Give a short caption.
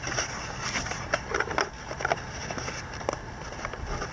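A few sharp clicks and knocks as the hard body shell is handled and fitted onto the RC buggy's chassis.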